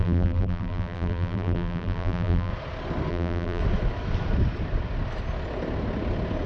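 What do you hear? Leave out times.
Diesel engine of a flatbed rollback truck idling steadily.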